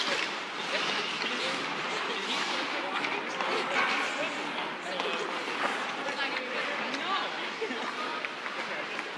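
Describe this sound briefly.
Indistinct voices and chatter echoing around an indoor ice rink.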